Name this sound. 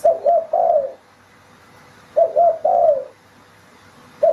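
dove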